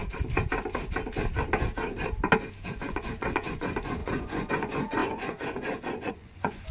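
Chile being ground on a stone metate: the hand stone rasps and rubs over the grinding stone in quick, repeated strokes, with a short lull about six seconds in.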